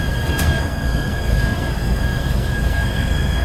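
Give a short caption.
Elevator machine-room equipment running: a steady low rumble under a constant high-pitched whine.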